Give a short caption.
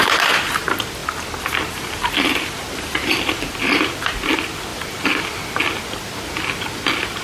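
Someone chewing caramel popcorn with cashews.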